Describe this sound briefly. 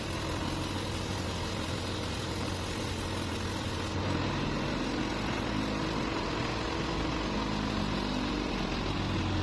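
Large vertical band sawmill running and cutting through a big trembesi (rain tree) log: a loud, steady machine drone with the noise of the blade in the wood, its low pitch shifting slightly as the load changes.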